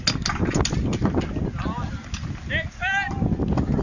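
Sharp knocks of weapons striking wooden round shields in a staged melee, coming thick in the first half, with a shout about three seconds in. Wind rumbles on the microphone.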